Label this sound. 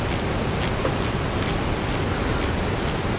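rotary encoder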